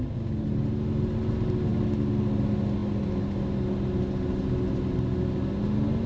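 Diesel train running at speed, heard from inside a passenger carriage: a steady low rumble of engine and wheels with a humming drone that dips slightly at the start and climbs again near the end.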